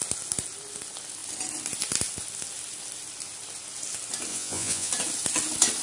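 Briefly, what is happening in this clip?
Diced potatoes sizzling as they fry in hot mustard oil with onions in a stainless steel kadai, a steady hiss broken by many sharp clicks and scrapes of a metal spoon against the pan as they are stirred in.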